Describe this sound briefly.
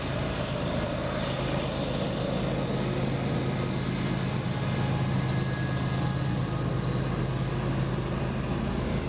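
Loaded coal train rolling past: steady rumble and rail noise of the cars, with rapid clicking of wheels over the rail.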